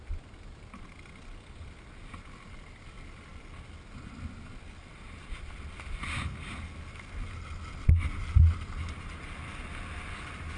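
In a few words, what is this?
dirt bike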